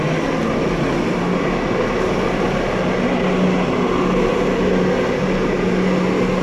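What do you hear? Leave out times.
Jet ski engine running steadily under sustained throttle, its jet pump driving water up the hose to a flyboard, with a hiss of water spray throughout.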